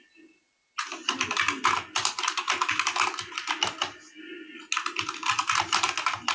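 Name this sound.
keyboard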